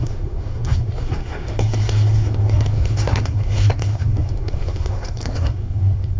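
Clear plastic binder sleeves and paper bills rustling and crinkling as hands handle them, with a few light clicks.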